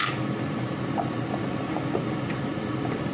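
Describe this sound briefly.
Steady fan-like machine hum in a kitchen.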